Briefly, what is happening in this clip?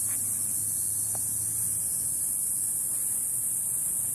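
Steady high-pitched hiss, even and unbroken, with a faint low hum beneath.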